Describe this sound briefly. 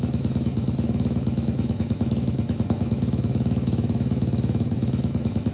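Tuned Yamaha Aerox scooter's single-cylinder four-stroke engine idling steadily through an aftermarket exhaust while warming up.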